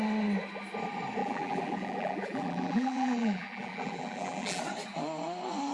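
Three drawn-out, wordless moaning calls, each rising and then falling in pitch, over a steady background hiss.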